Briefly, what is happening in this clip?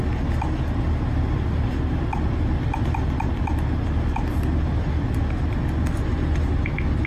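Flip phone keypads beeping and clicking as their buttons are pressed through the settings menus: short, sharp key beeps, several in quick runs.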